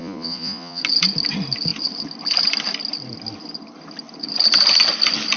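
Water splashing in two bursts, the louder one about four and a half seconds in, over a steady high insect whine.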